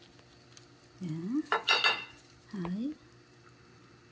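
Dishes and utensils clinking: a quick cluster of sharp clinks with a brief ringing, about halfway through, as bowls and a basting brush are handled on the counter.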